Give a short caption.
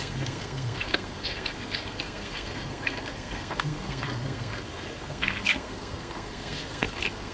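Close-up slurping and chewing of a big mouthful of yakisoba stir-fried noodles.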